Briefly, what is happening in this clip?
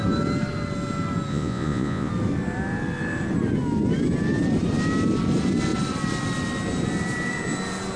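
Flex Innovations RV8 radio-control plane's electric motor and propeller whining in flight.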